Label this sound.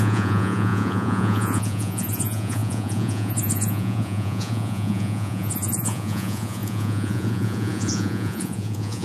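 engine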